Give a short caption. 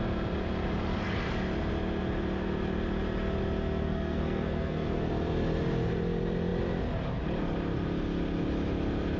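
Motorcycle engine running at riding speed over road and wind noise.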